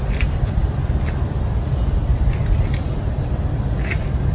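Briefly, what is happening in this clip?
FPV racing quadcopter's four Five33 Champion Edition 2207 2070kv brushless motors whining as it flies.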